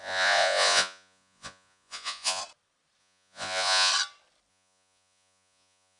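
An aluminium cooking pot and its lid being handled as the pot is closed for dum cooking. Two short rasping scrapes about a second long are separated by a quick run of sharp clicks.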